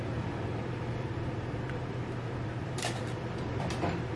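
Steady mechanical hum of a kitchen fan, with two short knocks about three and four seconds in as food is handled on the counter.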